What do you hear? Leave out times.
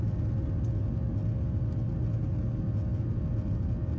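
Boeing 737-800 cabin noise: a steady low roar of the engines and airflow, with a faint constant hum above it.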